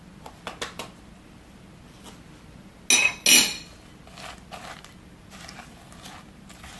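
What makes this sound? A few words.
mixing bowl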